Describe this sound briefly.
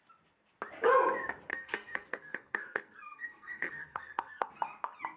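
Month-old Staffordshire bull terrier puppies whining and yipping.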